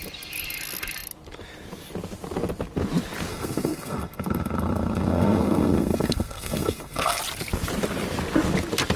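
Water splashing and sloshing as a hooked smallmouth bass thrashes at the surface beside the boat and is grabbed and lifted out by hand. There is a sharp splash about seven seconds in, and a single falling whistle near the end.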